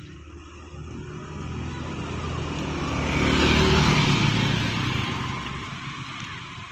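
A motor scooter passes close by, its engine growing louder to a peak about three and a half seconds in and then fading away.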